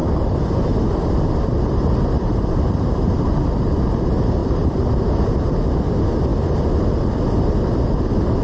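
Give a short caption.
A car driving at a steady pace: a continuous low rumble of road and wind noise that holds even throughout.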